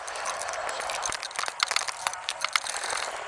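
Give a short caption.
Hand ratchet wrench clicking and clinking against metal while turning out a bolt on the engine.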